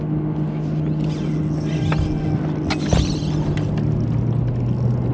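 Steady low hum of a boat motor, with a few sharp clicks and handling noises from a fishing rod and reel about two to three seconds in.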